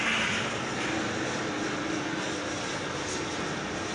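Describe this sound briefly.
Double cone powder blender running: its drive motor and rotating stainless-steel cone give a steady mechanical rumble.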